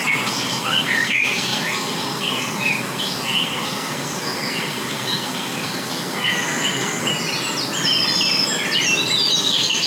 Romsée, Belgium - WLD-2020-Fond du Loup
13 minutes from 5:15 (UTC+2) of dawn chorus. The Fond du Loup is a wooded area on a small stream tributary of the Vesdre river in Chaudfontaine, Belgium. Recorded on a Sony PCM-A10 with a pair of LOM Usi microphones (Primo LM-172).
Road and railroad traffic in the background. Noise of cargo aircrafts taking off Liège (LGG) at 8.3 NM left out.
Liège, Wallonie, België - Belgique - Belgien, July 2020